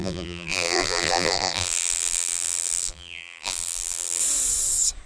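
A snake-like hiss, done twice: a long, steady hiss of about two seconds, a short break, then a second hiss of about a second and a half, in imitation of a snake.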